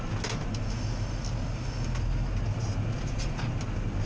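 John Deere 6R tractor engine running steadily under ploughing load, with one sharp click about half a second in and a few faint ticks after it.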